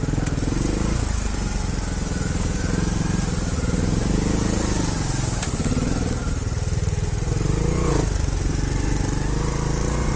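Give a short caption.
Trials motorcycle engine heard from on board, revving up and down at low speed as the bike picks its way over rocks and along a narrow trail, with a few knocks from the rough ground.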